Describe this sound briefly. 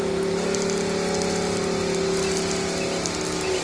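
A four-season-old 12-volt soft wash pump running with a steady hum while the spray gun is held open, its water spraying out in a long stream.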